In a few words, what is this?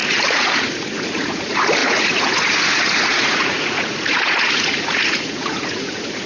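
water splashing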